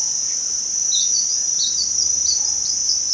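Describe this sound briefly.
A steady high insect drone, like crickets, under many short, high chirps from a small bird.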